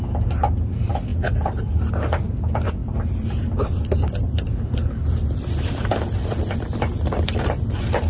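Polystyrene foam packing peanuts and bubble wrap rustling and crackling in a cardboard box as a hand digs through them, with many irregular short crackles.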